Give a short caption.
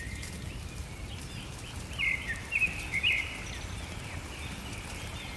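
Nature ambience recording.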